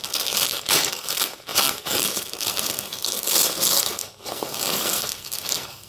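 Crinkling and rustling as a child's sleeveless puffer vest and its wrapping are unpacked and handled: irregular crackles, strongest in the first few seconds and thinner near the end.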